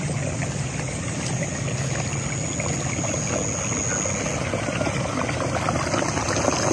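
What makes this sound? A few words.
flowing water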